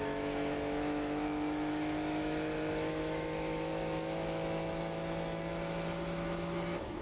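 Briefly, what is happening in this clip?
Austin-Healey 3000's straight-six engine heard from the cockpit at full throttle, its note climbing steadily through each gear and dropping at each upshift. Its pitch steps down a few times.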